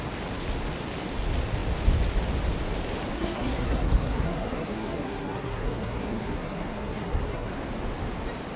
The sea and the fountain